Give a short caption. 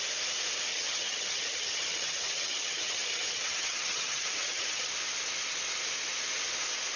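An angle grinder with a flap disc running against a homemade Tesla turbine as it is spun by a compressed-air blowgun, to grind its discs back into balance.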